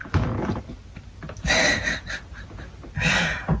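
A man's soft, breathy laughter: a few short exhaled chuckles.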